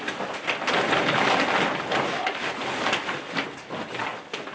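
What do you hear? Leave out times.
Mylar-lined grow tent fabric rustling and crinkling as it is pulled and worked over the steel frame to get the corners in, in uneven swells with scattered sharp clicks.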